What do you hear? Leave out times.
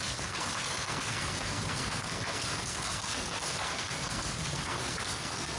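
Hail falling steadily: a dense, unbroken stream of sharp ticks and clicks from hailstones striking hard surfaces, over a constant hiss.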